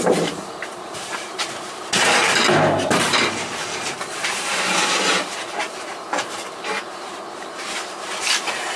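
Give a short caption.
Foam board being cut and handled on a workbench: irregular scraping, rasping strokes with sharp knocks and clatter between them.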